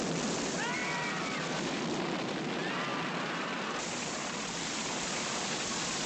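Film-soundtrack storm noise: a loud, steady rush of wind-driven rain and crashing water. A few brief high wails rise and fall over it, about half a second in, around two and a half seconds in and again near the end.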